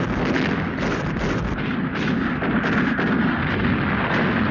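Battle sound: artillery guns firing and shells exploding, about a dozen sharp reports in quick, irregular succession over a continuous rumble.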